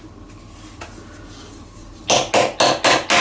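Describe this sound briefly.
Light handling noise.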